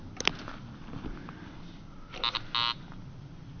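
Metal-detecting pinpointer giving short buzzing beeps, one at the start and two close together a little past two seconds in, the signal of metal in the dirt being probed.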